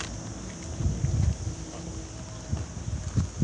Nuestra Señora de la Asunción, Valencia, España - Pantano
Pájaros, naturaleza y gente pasando por un pantano.